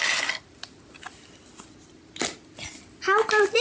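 Rustle of small toy pieces being handled, then quiet and a single sharp click about two and a half seconds in as a little toy tub is set down; a child's voice starts near the end.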